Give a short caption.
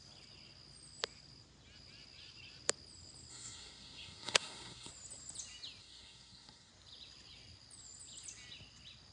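Summer outdoor ambience: a steady high insect drone with birds chirping over it again and again. Several sharp clicks or taps stand out.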